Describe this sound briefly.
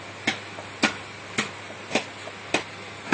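Potter's wheel turning.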